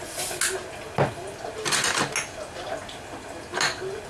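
Sharp clicks and clinks of a metal spoon and kitchen containers being handled on a tabletop: a few separate knocks, with a quick run of clicks about two seconds in.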